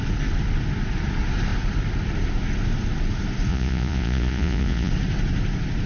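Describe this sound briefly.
Wind and road noise from a moving car, heard at an open side window.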